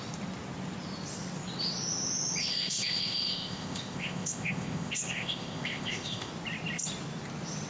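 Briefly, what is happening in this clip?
A small songbird singing.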